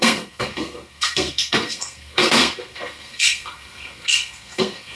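Eating at a table: irregular short clicks and taps of a spoon and chopsticks against bowls, about ten in all, the loudest about two and a half seconds in.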